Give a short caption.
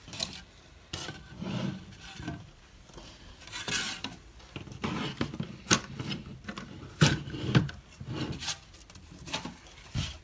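Irregular tabletop handling noises: glass water dishes and a plastic watercolor palette being set down and slid across the table, with scattered clinks, taps and scrapes.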